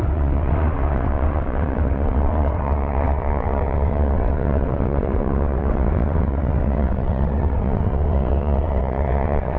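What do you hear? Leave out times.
Boeing 737-800's CFM56-7B turbofan engines at takeoff thrust as the airliner rolls, lifts off and climbs away.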